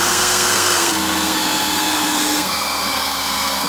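Cordless drill running steadily as it bores a small locating hole through a steel guide rail into a wooden workbench top. The motor's whine drops slightly in pitch about a second in, drops a little further past halfway, and picks up again near the end.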